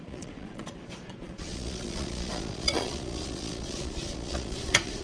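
Eating sounds: metal spoons and forks scraping and stirring in a ceramic bowl, with two sharp clinks about three and five seconds in.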